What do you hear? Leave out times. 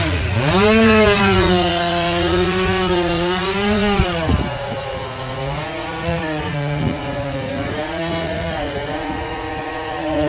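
Chainsaw running and cutting into the trunk of a large fallen Chinese cork oak (abemaki), its engine pitch dipping and rising again several times as the chain works through the wood.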